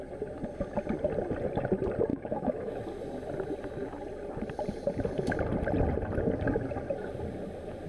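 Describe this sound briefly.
Scuba breathing heard underwater.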